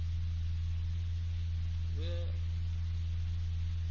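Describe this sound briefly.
Loud, steady low electrical mains hum from the sound system, with several even overtones.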